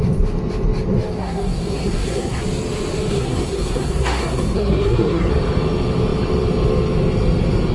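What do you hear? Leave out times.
Trigger spray bottle squirting soap solution onto a steel flat-top griddle.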